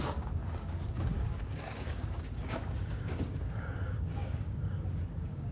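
Steady low background rumble with a few faint clicks and knocks.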